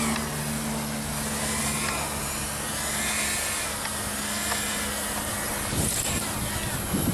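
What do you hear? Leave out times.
Walkera F210 FPV racing quadcopter in flight: its brushless motors and propellers whine, the pitch rising and falling again and again with the throttle.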